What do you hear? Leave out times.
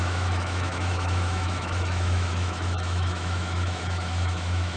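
Pacer diesel railbus pulling away.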